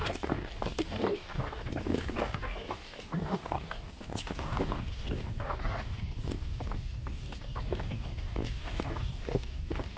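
Kayak paddle strokes in water: irregular splashing and dripping as the blade dips, with water sloshing along a small plastic kayak's hull.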